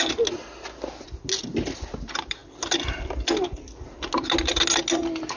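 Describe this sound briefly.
Metal hand tools clinking and clicking: a ratchet wrench with an extension and spark plug socket being handled and turned in a spark plug well, in irregular sharp clicks.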